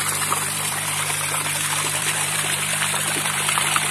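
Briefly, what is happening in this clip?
Water pouring steadily from a pipe into a tarpaulin-lined fish tank and splashing on the agitated surface, with a steady low hum underneath.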